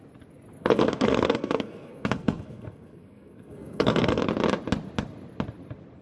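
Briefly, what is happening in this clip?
Aerial fireworks display.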